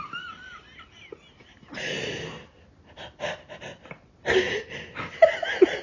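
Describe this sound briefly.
A person's breathy, wheezing laughter with gasps for breath.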